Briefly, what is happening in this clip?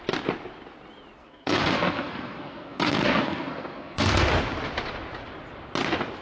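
Aerial firework shells bursting in a fireworks display.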